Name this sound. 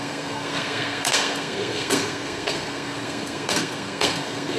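window track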